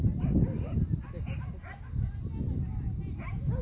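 A dog barking repeatedly in short barks.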